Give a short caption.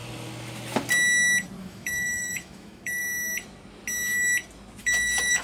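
George Home GDM301B-16 microwave oven humming as it runs.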